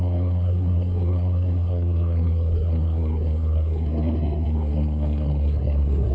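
Single-engine Cessna's piston engine and propeller running steadily in flight, heard inside the cockpit as a loud, even low drone with a rushing noise over it.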